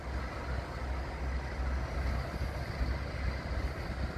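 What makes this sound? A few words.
diesel locomotive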